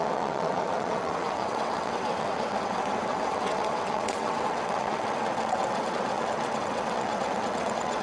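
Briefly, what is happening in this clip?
Kearney & Trecker No. 2 milling machine running steadily with a large face mill spinning, for a light pass on a stainless steel part. The sound starts just as the machine gets going.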